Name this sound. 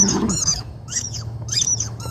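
squeaky toy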